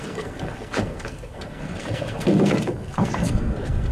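Water splashing against the side of a fishing boat as a hooked shark thrashes at the surface, with wind on the microphone. A louder splash comes about two seconds in.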